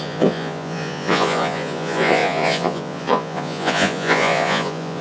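Wooden spatula folding whipped topping into yogurt in a plastic mixing bowl: soft swishes of the thick mixture, with four sharp taps of the spatula against the side of the bowl.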